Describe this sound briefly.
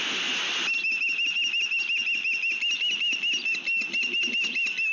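An osprey giving long runs of rapid, high whistled chirps in two bouts.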